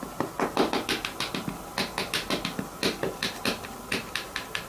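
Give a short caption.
Versamark ink pad dabbed repeatedly onto a clear stamp mounted on an acrylic block.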